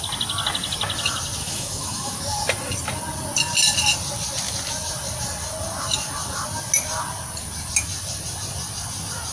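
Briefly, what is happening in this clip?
Scattered metal clinks and knocks of a spoon and pot lid against stainless-steel cooking pots.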